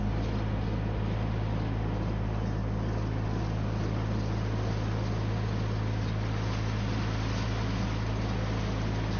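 Narrowboat's inboard engine running steadily as the boat cruises along the canal, a constant low hum.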